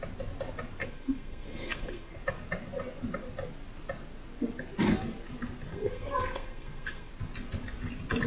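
Computer keyboard keystrokes: a scatter of faint, irregular clicks as text is deleted and retyped, with one louder thump about four and a half seconds in.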